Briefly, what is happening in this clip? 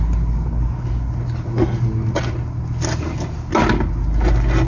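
Close handling noises of a wire harness and a roll of electrical tape, with two sharp clicks.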